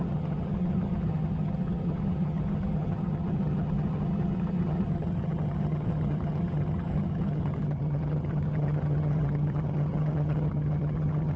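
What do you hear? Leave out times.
E-flite Opterra flying wing's electric motor and pusher propeller, heard from the onboard camera. It spools up quickly to a steady drone.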